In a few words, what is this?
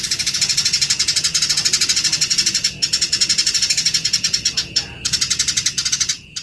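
sparrow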